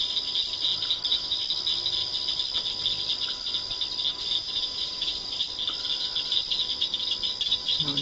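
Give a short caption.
Steady chorus of night insects such as crickets: a continuous high, finely pulsing trill.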